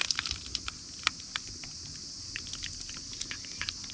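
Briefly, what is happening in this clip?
Cats licking paste treat from a hand-held squeeze tube: a run of quick, irregular wet licking and smacking clicks.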